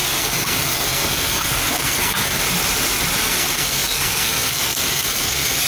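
Chicken curry simmering in a steel kadai on a gas stove: a steady bubbling sizzle with occasional small pops, the masala beginning to stick to the bottom of the pan. A short pitched call breaks in near the end.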